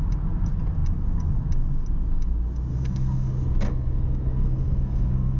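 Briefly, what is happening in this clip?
Inside-the-cabin road noise of a car driving through city traffic: a steady low rumble of engine and tyres.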